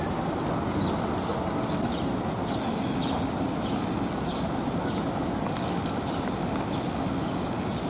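Steady outdoor ambience: an even hiss with a constant thin high-pitched tone, and faint brief chirps about two and a half seconds in and again near the end.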